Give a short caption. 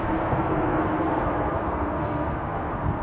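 Steady rumble of traffic on a city bridge, with no single event standing out.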